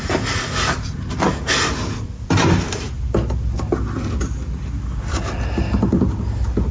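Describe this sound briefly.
Hands handling a plastic oil jug at the workbench: scattered light clicks and knocks.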